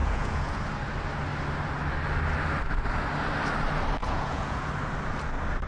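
Road traffic on a multi-lane highway: cars and vans going by with a steady rush of tyre and engine noise, swelling briefly about halfway through.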